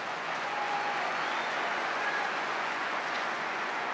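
An audience applauding: dense, even clapping at a steady level.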